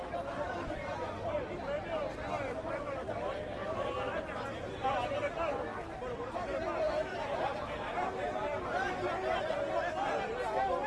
Parque Centrale, Havana, Cuba - Béisbol discussions
In Havana's Parque Central opposite Hotel Inglaterra, many men having heated discussions about béisbol.